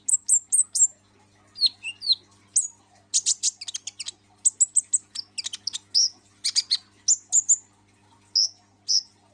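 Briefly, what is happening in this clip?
A caged male kolibri ninja (purple-throated sunbird) singing without pause: rapid, thin, high chirps and short fast trills one after another.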